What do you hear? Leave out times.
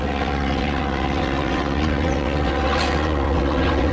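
Piston engine and propeller of a light high-wing single-engine airplane flying overhead, a steady drone.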